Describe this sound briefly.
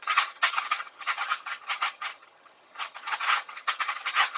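Factory-lubed plastic QJ pillowed 3x3 puzzle cube turned rapidly in a timed speedsolve.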